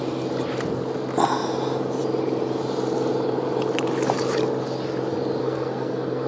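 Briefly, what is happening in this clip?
A boat engine running steadily, a low even hum with no change in speed. A couple of brief sharp clicks stand out over it.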